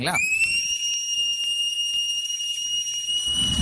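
A single long whistle: it slides up briefly at the start, then holds one steady high note for about three and a half seconds.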